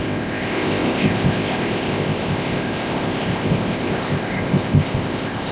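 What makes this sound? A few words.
rapids ride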